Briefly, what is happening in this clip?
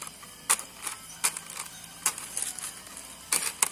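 Plastic snack packets crinkling and crackling as fingers press and shift them.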